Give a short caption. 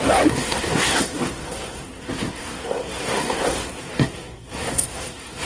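A Burberry quilted jacket rustling and swishing as it is handled and pulled on.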